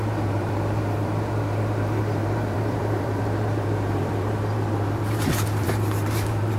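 Steady low hum over even background hiss. About five and a half seconds in comes a single thump, then a brief cluster of scattered clicks.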